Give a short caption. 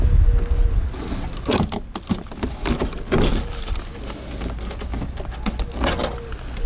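Rusted sheet steel of a 1996 Ford Ka's rear wheel arch and fuel-filler surround being bent and torn by a gloved hand: irregular cracks and crunches.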